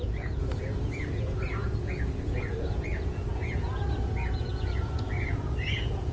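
A small bird chirping over and over, short high chirps at about two a second, over a steady low background rumble.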